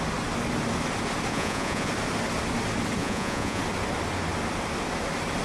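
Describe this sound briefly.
Steady rushing noise of storm wind and rain, even and unbroken.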